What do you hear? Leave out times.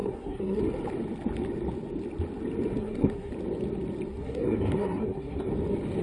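Muffled water sloshing and churning heard by a submerged camera, rising and falling in surges.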